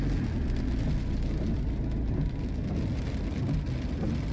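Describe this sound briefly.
Heavy rain falling steadily, over a low steady rumble.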